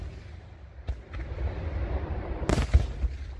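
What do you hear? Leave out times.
Daytime fireworks display: aerial shells and salutes bursting in a rapid, irregular string of sharp bangs.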